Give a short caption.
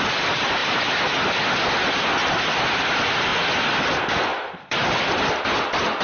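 Sustained automatic rifle fire at very close range inside a building, so dense and loud that the shots merge into a near-continuous din.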